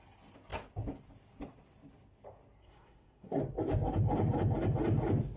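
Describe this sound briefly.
Carpet-fitting hand work at a wardrobe edge: scattered light knocks and taps.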